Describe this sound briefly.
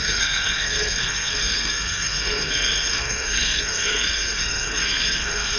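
Night insect chorus: crickets keep up a steady, high-pitched drone, with a softer call pulsing at an even pace underneath.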